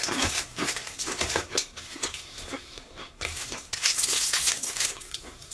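Clear plastic wrappers of ration biscuits crinkling as the packets are handled, in irregular crackly bursts, the longest from about three to five seconds in.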